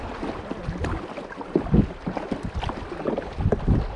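Choppy river water rushing and slapping against a canoe's hull as it runs through fast riffles, with many irregular low thumps and splashes.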